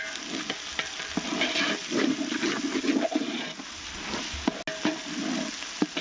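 Onions, tomatoes and green chillies sizzling in hot oil in a large aluminium pot, while a metal ladle stirs them, scraping and clicking against the pot many times.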